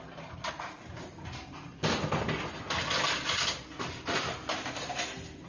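Clicks and knocks of hard objects being handled and set down on a wooden table, with a sharp knock about two seconds in and a run of rattling clicks near the middle.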